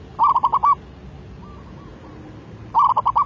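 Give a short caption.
Zebra dove (merbok) calling.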